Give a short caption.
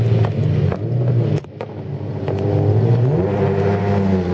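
Subaru Impreza rally car's flat-four boxer engine revving hard and falling back over and over as it accelerates and slows through a tight course, its pitch climbing and dropping with each burst.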